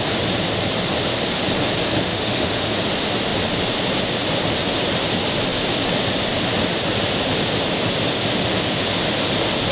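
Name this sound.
waterfall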